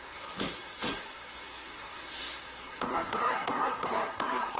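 Two knocks as a wooden sill board is set into a framed window opening, then from about three seconds in a hammer tapping it into place, about three blows a second.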